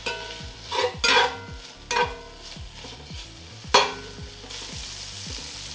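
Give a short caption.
Diced thick-cut bacon sizzling in a cast-iron skillet as a metal slotted spatula stirs it, with several loud scrapes of the spatula against the pan.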